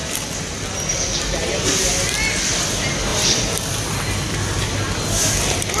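Busy supermarket background noise: a steady low rumble and hum with faint voices of other shoppers.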